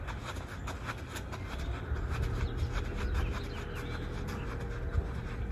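Wind rumbling on the microphone outdoors, uneven and gusty, with faint scattered clicks and a low thump right at the end.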